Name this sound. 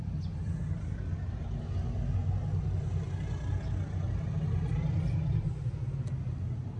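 machine hum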